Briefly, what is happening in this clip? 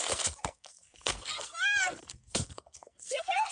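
Kick scooter and a handheld phone moving fast along a concrete walkway: a steady run of clicks and knocks, with several loud gusts of wind on the microphone and short bursts of voices calling out.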